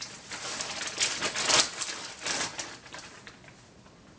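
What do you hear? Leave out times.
A plastic potting-mix bag crinkling as it is handled, with potting soil rustling as it is poured and pressed by hand into a planter tier. The crinkling and rustling come and go irregularly.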